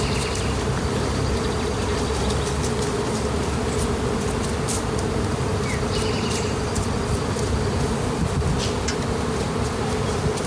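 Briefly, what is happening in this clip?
Honeybee swarm buzzing in a steady hum.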